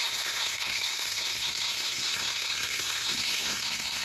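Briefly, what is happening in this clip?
Battery-powered plastic toy train engines pushing against each other on the track, their small motors and gears whirring and rattling steadily.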